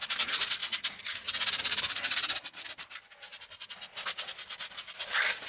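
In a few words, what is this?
scratching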